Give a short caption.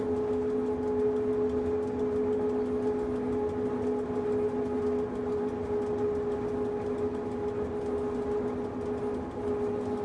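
Electric rack railcar of the Pilatus cog railway running downhill, its motors and cog gearing giving a steady two-note whine over a low rumble of running noise.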